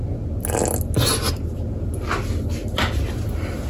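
Squeeze bottle of tomato sauce being handled: a short sputter of sauce and air, with a sharp click about a second in and another near three seconds.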